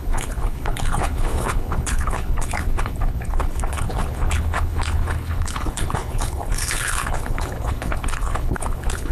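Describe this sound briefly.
Close-up eating sounds of two people eating chicken curry and rice with their hands: chewing, biting into chicken and mixing rice by hand, a dense stream of small clicks with a few louder bites.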